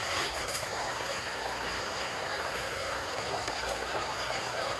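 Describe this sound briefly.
A steady, high-pitched chorus of insects over trickling and sloshing river water, with scattered small splashes and knocks as a person wades through shallow muddy water.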